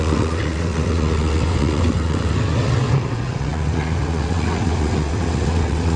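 JCB crawler excavator's diesel engine running steadily under load as the machine travels on its tracks.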